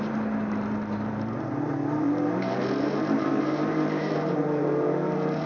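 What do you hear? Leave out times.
BMW 318is race car's four-cylinder engine heard from inside the cabin under racing load, its pitch climbing as it revs out and dropping back at gear changes and as it slows.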